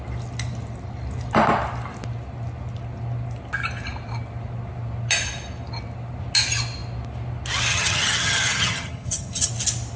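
Utensil and glass mixing bowl knocking and clinking against a ceramic plate as pasta is served, with a sharp knock about one and a half seconds in, the loudest sound. Near the end, a pepper mill grinds black pepper for about a second and a half, followed by a few light clicks. A steady low hum runs underneath.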